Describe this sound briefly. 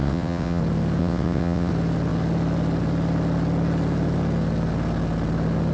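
Cabin noise of a Scottish Aviation Twin Pioneer in cruise: its twin propeller piston engines make a loud, steady drone.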